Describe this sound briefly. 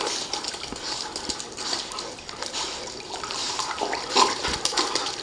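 Pool water splashing and sloshing as dogs swim and wade on the pool's entry steps, in uneven little splashes.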